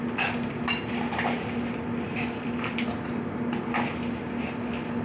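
Metal spoon scraping and clinking against a stainless steel mixing bowl in irregular strokes as dry flour ingredients are stirred together, over a faint steady low hum.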